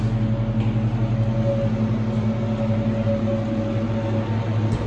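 Steady electric hum of a wall-mounted fan-forced unit heater running, with a constant low drone and a fainter higher tone.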